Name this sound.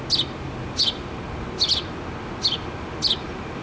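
sparrow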